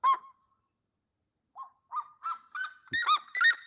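Red-legged seriema calling. One loud yelp comes just after the start, then after a pause a series of yelps that climb in pitch and come faster and faster toward the end.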